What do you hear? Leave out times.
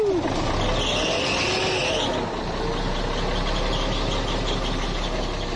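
Ex-military 6x6 truck's diesel engine being started.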